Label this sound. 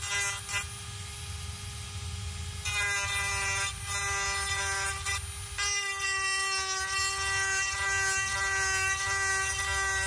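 rotary tool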